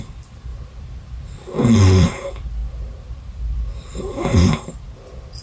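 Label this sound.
snoring person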